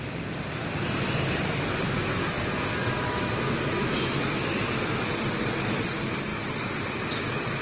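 Steady street traffic noise at a busy road intersection.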